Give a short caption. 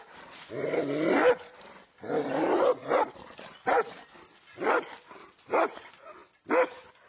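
German Shepherd dog of the old East German (DDR) type barking defensively, over and over.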